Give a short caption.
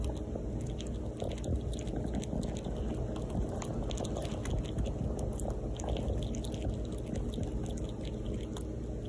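A young fox squirrel chewing and gnawing on a piece of nut held in its paws: faint, rapid, irregular crunching clicks, with a few louder bites now and then.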